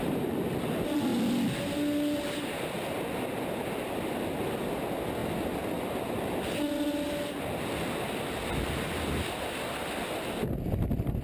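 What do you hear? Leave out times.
Freefall wind rushing and buffeting over a skydiver's camera microphone, loud and steady.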